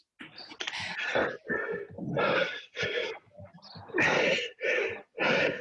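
A person breathing hard from exercise, with sharp gasping exhalations coming about every half second to second.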